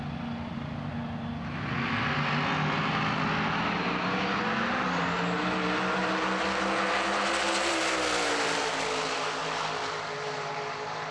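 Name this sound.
drag car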